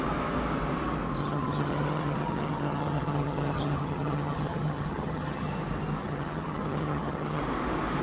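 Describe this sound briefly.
Cabin sound of a Smart electric car coasting downhill under regenerative braking, with no engine: steady road and tyre rumble with a faint whistle from the electric drive. A faint tone slides slowly down early on.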